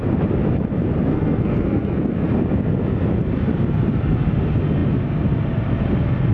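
Yamaha XJ6 motorcycle cruising at about 105 km/h, its steady engine drone mixed with heavy wind rush on the onboard camera microphone.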